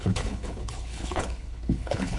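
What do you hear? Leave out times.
A small cardboard box and its paper inserts being handled and opened by hand.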